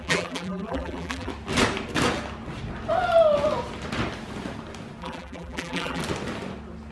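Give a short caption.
Paper crinkling and rustling in short irregular bursts as a toddler handles and tugs at a large gift wrapped in paper, with occasional light knocks.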